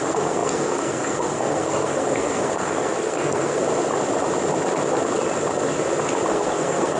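Thick lobia bean curry simmering in a pan: a soft, steady bubbling with many small pops as bubbles break through the gravy.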